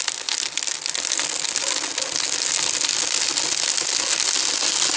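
Birch bark catching fire on split logs in the open firebox of a steel wood stove, crackling with dense, fast pops that grow louder in the second half.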